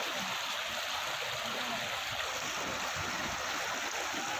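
Fast-flowing floodwater rushing, a steady, even hiss of churning river water.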